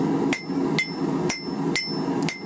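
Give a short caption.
Blacksmith's hammer striking a red-hot quarter-inch steel bar over the anvil horn, drawing out a taper.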